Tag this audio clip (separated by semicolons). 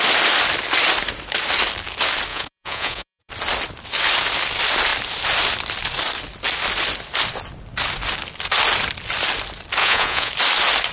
footstep; footsteps; gravel; leaflitter; step; steps; walk; walking